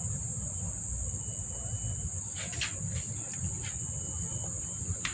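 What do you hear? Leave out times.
Steady, high-pitched insect trill, like crickets, running unbroken, with a few brief soft clicks.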